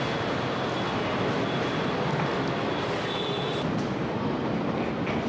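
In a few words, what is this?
suitcase wheels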